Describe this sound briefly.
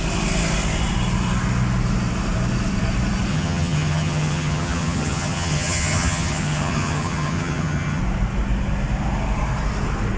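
Car engine and road noise heard from inside a moving car.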